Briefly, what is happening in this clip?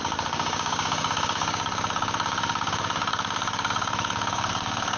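Single-cylinder diesel engine of an irrigation water pump starting up.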